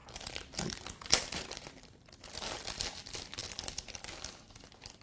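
Sealed clear plastic bag around a camera body crinkling as it is pulled open by hand, in irregular rustles with a sharper crackle about a second in.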